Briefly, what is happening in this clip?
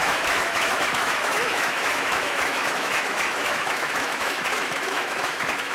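Audience applauding.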